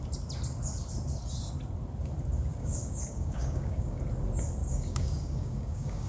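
Stream water trickling and splashing down over icicles into a partly frozen pool, a steady low rush with short, high chirps now and then.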